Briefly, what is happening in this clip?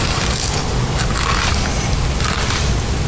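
Fillet knife cutting along a flounder's backbone, a series of short scraping and crackling slices as the fillet is lifted off the bones, over a steady low rumble.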